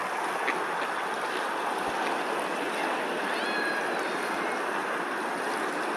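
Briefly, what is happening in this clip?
Steady rushing of flowing water.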